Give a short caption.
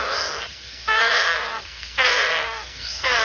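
A flock of green parakeets calling.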